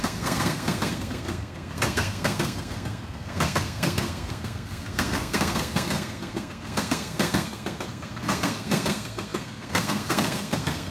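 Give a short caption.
Double-stack intermodal well cars rolling past at speed.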